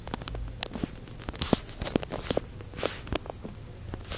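Scattered faint clicks and a few short rustles close to the microphone: handling noise while the phone is being tapped and held.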